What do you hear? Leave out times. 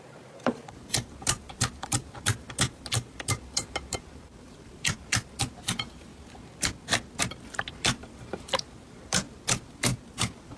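Hands squishing and stretching glossy slime, making a series of sharp clicks and pops as air pockets burst.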